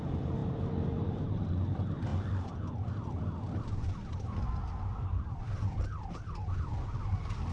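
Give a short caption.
Police patrol car siren sounding in a fast, rapidly rising-and-falling yelp over the cruiser's engine and road noise at high speed.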